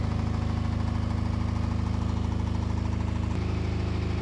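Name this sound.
diesel generator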